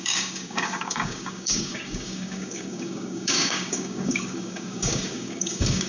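Kitchen clatter: a handful of sharp ceramic clinks and knocks as dishes and a ceramic teapot are handled, with a few dull thumps between them. A steady low hum runs underneath.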